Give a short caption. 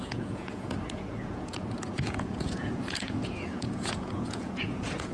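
Ceiling fan running with a steady low hum.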